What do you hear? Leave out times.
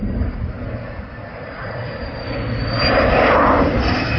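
Fighter jet flying past overhead.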